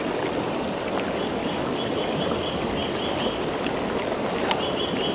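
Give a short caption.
River water flowing steadily over rocks, a constant full rushing noise.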